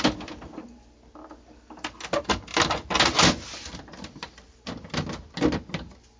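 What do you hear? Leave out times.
Hard plastic lid and case of a Smith Corona PWP 3 portable word processor being pressed, shifted and handled, giving irregular clicks, knocks and scrapes of plastic.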